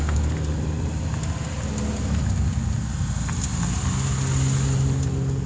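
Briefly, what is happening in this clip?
Several race car engines running in a holding queue, with low engine notes that rise and fall as throttles are blipped.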